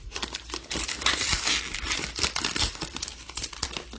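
Crinkly wrapper of a Topps baseball card pack being crumpled and torn open by hand: a run of crackles, densest about a second in.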